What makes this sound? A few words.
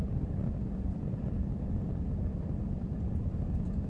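room noise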